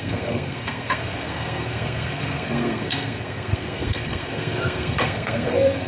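Rubber bicycle inner tube being handled and fed into the tyre on an alloy wheel: rubbing handling noise with a few sharp clicks of tube and hands against the rim, over a steady background hum.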